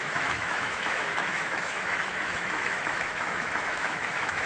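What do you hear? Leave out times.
Audience applauding steadily in a hall.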